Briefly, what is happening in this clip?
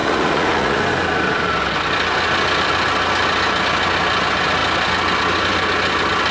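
Mahindra 8560 tractor's diesel engine running steadily while the loader hydraulics curl back against a chained-down load.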